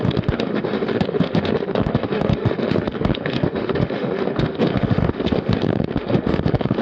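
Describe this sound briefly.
A road bike and its mounted action camera rattling over cobblestones: a continuous dense clatter of rapid jolts from the tyres, frame and camera mount juddering on the stones.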